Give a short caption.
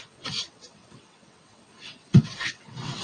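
Square of origami paper being pleat-folded and creased by hand: rustling and sharp crackles of the paper as creases are pressed down, in a few short spells with quiet between.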